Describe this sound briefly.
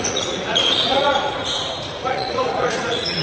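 A basketball bouncing on a hardwood gym floor, with players and bench chatting in an echoing gymnasium.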